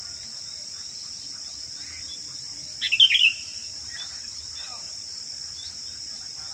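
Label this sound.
bulbul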